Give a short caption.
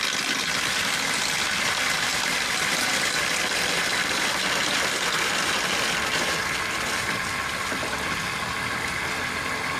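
Water pump with a pink 3D-printed impeller, driven by a 775 DC motor, running. Several high steady tones come first, broken by short drop-outs.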